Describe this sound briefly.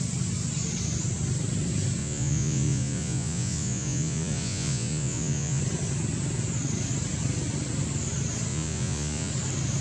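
Outdoor background: a steady low rumble of the kind distant road traffic makes.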